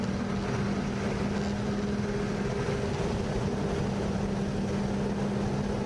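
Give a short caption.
Car engine and road noise heard from inside the cabin while driving at speed.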